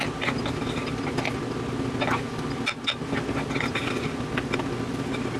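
A big metal spoon hand-folding flour into thick cake batter in a glass mixing bowl: soft scraping and squelching with scattered clicks of the spoon against the glass, the loudest two in quick succession about three seconds in. A faint low hum runs underneath.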